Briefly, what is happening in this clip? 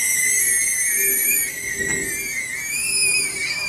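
Motors and propellers of a BetaFPV Cetus tiny-whoop FPV drone in flight, a high-pitched whine whose pitch wavers up and down with the throttle. It is loudest at takeoff and grows gradually fainter.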